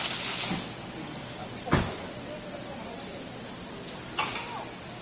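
Insect chorus outdoors: one steady, high-pitched trill that runs unbroken, with a single dull thump about one and a half seconds in.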